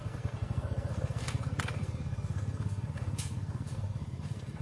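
A steady low rumble like an idling engine, with a few light rustles and clicks of a plastic bag being handled.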